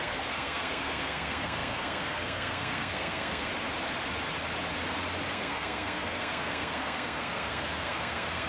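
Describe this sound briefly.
Fountain jets splashing into the basin: a loud, steady rush of falling water.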